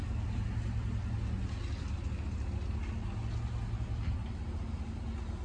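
Ford pickup plow truck's engine idling steadily.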